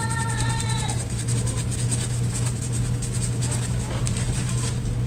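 Eyeshadow brush being wiped and dabbed on a paper towel to clean off powder: a quick run of soft scratchy strokes over a steady low hum. In the first second a drawn-out high-pitched call sounds and then stops.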